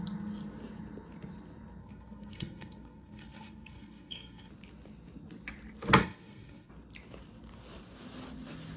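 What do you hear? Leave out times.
A person chewing food, with small clicks from the mouth and fork.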